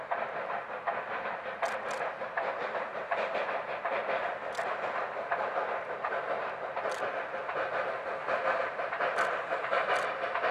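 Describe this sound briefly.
Articulated 2-6-6-2 steam locomotive working hard under load, its rapid exhaust chuffing growing steadily louder as it approaches. A few brief sharp clicks sound over it.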